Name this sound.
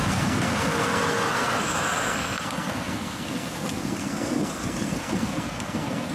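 road traffic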